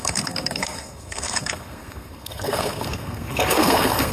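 Shallow seawater splashing and sloshing around rocks as a person wades, with a quick run of sharp clicks and knocks at the start and the loudest splash near the end.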